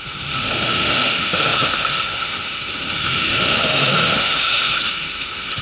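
Suzuki Escudo SUV's engine revving up twice as it drives through a shallow stream, with water splashing and tyres churning; the second surge, around three and a half seconds in, is the louder.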